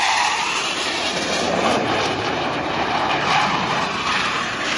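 BAE Hawk jet trainer flying low past the crowd: a steady, rushing jet-engine noise with no sharp breaks.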